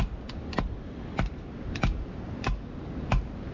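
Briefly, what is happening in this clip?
A knife being batoned through a knotty piece of pine.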